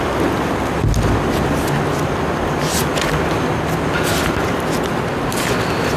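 A book handled on a wooden lectern close to the microphone: a dull thump about half a second in, then a few faint clicks and page rustles over steady quiet room hiss.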